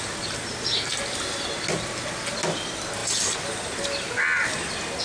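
Two sharp clicks about one and a half seconds in, the loudest sounds, then a crow cawing, once about four seconds in and more briefly near the end.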